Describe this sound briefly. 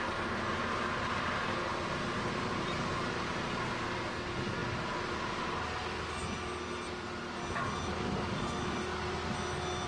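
Scania tipper truck's diesel engine running steadily, driving the hydraulics as the raised tipper body is lowered after dumping stone.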